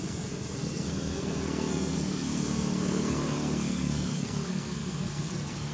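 Motor vehicle engine running steadily with a low hum that swells a little about halfway through.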